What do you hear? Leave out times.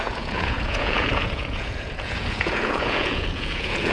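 Mountain bike ridden fast down a dirt jump line: a continuous rumble of knobbly tyres rolling on packed dirt.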